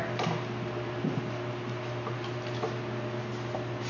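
A few light clicks and taps of small items being handled on a table, over a steady low electrical or fan hum.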